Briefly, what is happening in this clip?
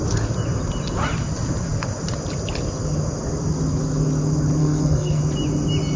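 Steady high-pitched chorus of insects in the swamp.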